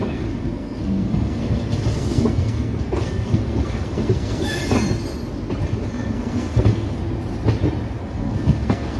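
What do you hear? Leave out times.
Indian Railways passenger train's wheels rumbling and clattering over the rails and points, heard from aboard the train.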